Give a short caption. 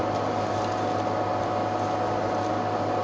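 Steady hum and hiss with a constant mid-pitched tone, unchanging throughout, with no distinct sounds standing out from it.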